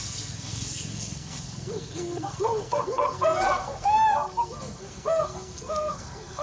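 A quick series of short animal calls, each rising and then falling in pitch, starting about two seconds in and going on to near the end.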